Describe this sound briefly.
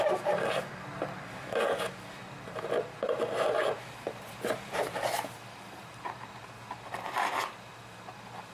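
Thin plastic box being handled: metal tweezers and fingers scraping, rubbing and clicking against it while string wicks are pulled through holes in its bottom. The sounds are irregular, with short scrapes and a few sharp clicks, and stretches of quiet in between.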